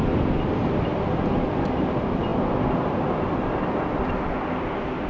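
Ocean surf breaking on the shore as a steady rush, mixed with heavy wind rumble on the microphone.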